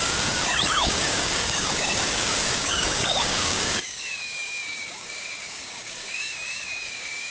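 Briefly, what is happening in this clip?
Central Machinery 12-inch benchtop thickness planer running and planing a board: a loud, high whine over a rush of noise.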